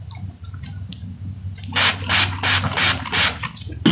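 Grooming noise on a dog's curly coat: a run of about six short hissing strokes, roughly three a second, starting about halfway through, over a faint low hum.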